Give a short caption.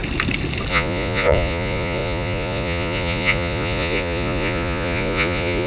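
Underwater ambience recorded through a camera housing: a steady low wash of water noise with scattered sharp clicks.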